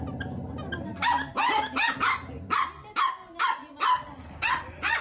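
Corgis playing rough: a low growl at first, then about a dozen sharp play barks from about half a second in, around three a second.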